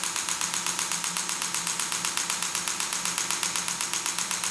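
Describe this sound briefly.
Radial shockwave therapy handpiece firing a rapid, even train of sharp clicks as it delivers shock pulses through gel into the calf. The pulse rate and level hold steady throughout.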